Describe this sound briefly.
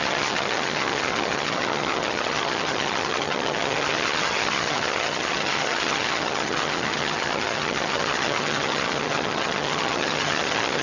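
A long string of firecrackers going off in one continuous, very loud, dense crackle.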